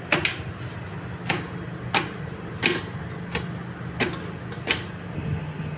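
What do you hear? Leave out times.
Boiled potatoes being mashed through a steel sieve with a long-handled metal tool.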